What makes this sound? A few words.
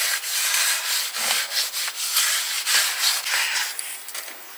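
scraping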